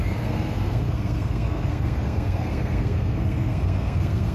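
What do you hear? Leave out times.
Steady beach ambience: an even low rumble under a light hiss, with no single sound standing out.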